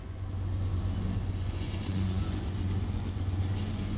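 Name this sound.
freight train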